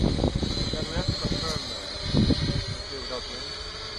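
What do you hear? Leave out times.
A hovering quadrotor's motors and propellers make a steady tone that wavers slightly in pitch as it holds altitude.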